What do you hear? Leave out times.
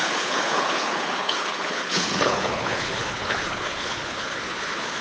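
Hockey skates carving and scraping across ice during play, a steady rushing noise with several sharper scrapes.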